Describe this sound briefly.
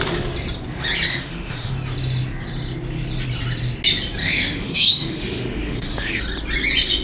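Caged aviary birds chirping.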